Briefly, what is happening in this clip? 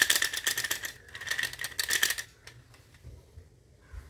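Small plastic toy kitchen pieces handled by hand: separate bursts of rustling and rapid clicking as the hard plastic pieces rub and knock together.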